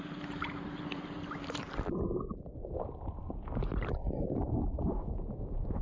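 Open-air water and wind noise on a camera microphone. About two seconds in the camera goes under the sea surface, and the sound turns suddenly muffled: all the high sounds drop out, leaving loud, irregular underwater sloshing and gurgling against the housing.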